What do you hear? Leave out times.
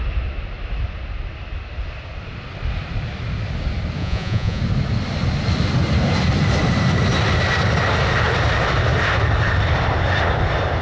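McDonnell Douglas MD-11's three jet engines at takeoff power.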